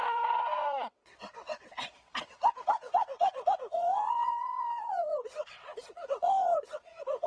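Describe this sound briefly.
A goat bleats and a man cries out in short yells and groans.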